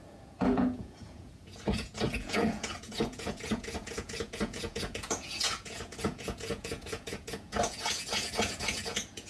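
A fork scraping and clicking rapidly against a bowl as it stirs a thick flour-and-water batter, after one sharp knock about half a second in.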